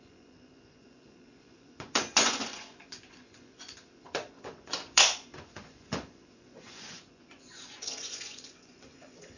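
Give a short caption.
Kitchen handling while mixing powdered milk.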